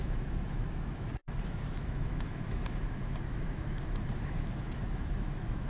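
Steady low background hum, with faint light clicks of a stylus writing on a tablet screen. The sound cuts out completely for a moment about one and a half seconds in.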